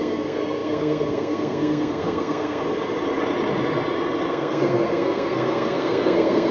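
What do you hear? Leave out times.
Radio-controlled model trucks running on an indoor layout.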